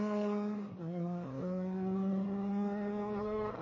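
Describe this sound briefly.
Renault Clio Ragnotti rally car's 2.0-litre four-cylinder engine accelerating hard past and away.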